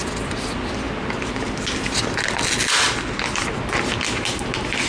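Thin protective wrap being peeled and crinkled off a new keyboard: a run of sharp crackles starting about two seconds in, with one louder rustle near the middle.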